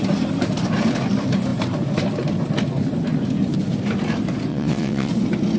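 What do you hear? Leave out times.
Ride-on miniature railway train pulling away and running along the track.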